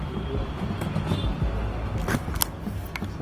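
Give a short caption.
Steady low background rumble.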